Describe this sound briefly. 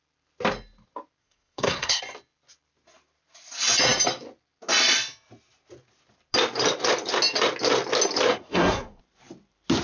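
Brushes, a spray can and other tools dropped and set down into a cardboard box: a series of separate thuds and clatters.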